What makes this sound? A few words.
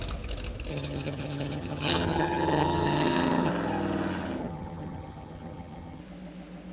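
car burnout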